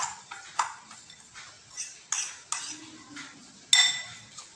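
A metal spoon clinking against a glass bowl while stirring a grated coconut and jaggery filling: scattered light clinks, the loudest about four seconds in, ringing briefly.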